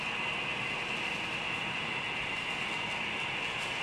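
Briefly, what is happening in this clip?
Model coal train rolling along the track, a steady whirring noise with no breaks.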